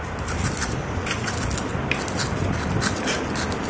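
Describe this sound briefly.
Metal knife blade scraping over and breaking up a dried, cracked crust of clay in a terracotta bowl.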